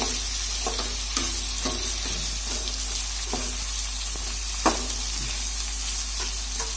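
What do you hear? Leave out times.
Sliced onions sizzling steadily in hot oil in a metal kadai, frying toward golden brown, with a metal slotted ladle scraping and clinking against the pan at irregular moments as they are stirred.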